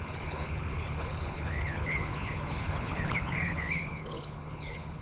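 Small birds chirping and singing in short rising and falling calls, several in quick succession around the middle, over a steady low outdoor hum.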